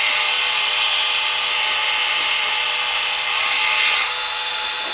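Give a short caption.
Insert face mill on a vertical milling machine taking a facing pass across the base of a dividing-head tailstock: the spindle runs steadily with a high whine and cutting noise.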